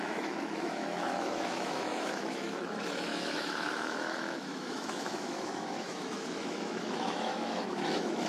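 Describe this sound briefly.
Several racing lawn mowers' small engines running hard, their pitch rising and falling over and over as the mowers go past and ease off for the turns.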